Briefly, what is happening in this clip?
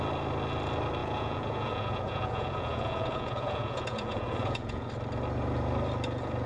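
Off-road vehicle's engine running steadily at low trail speed over a rocky dirt track, with scattered clicks and knocks throughout.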